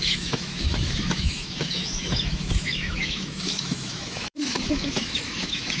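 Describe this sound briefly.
A small hand tool digging and scraping into soil, with scattered knocks and clicks as earth is worked and bricks are set in the ground; birds chirp in the background.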